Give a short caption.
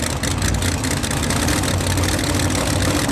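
Drag racing car engine running loudly with a lumpy, pulsing idle.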